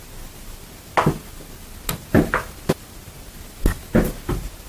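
A series of irregular sharp knocks and taps, about eight in all, the sharpest a little under four seconds in.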